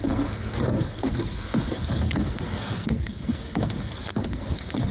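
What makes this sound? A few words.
footsteps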